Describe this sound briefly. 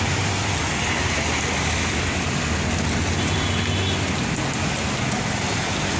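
Steady rain falling on a wet road, with the low hum of passing motorcycles and cars underneath.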